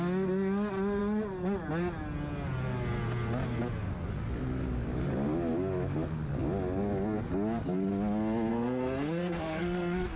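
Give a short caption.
Dirt bike engine heard from the bike itself, revving up and dropping back again and again as the rider accelerates, shifts and rolls off the throttle around a motocross track, with wind rush on the microphone.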